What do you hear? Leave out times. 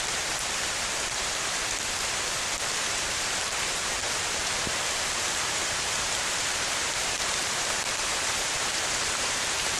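Steady rain falling, with scattered drops ticking.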